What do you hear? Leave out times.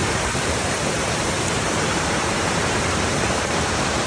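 Steady hiss of falling rain, even and unbroken.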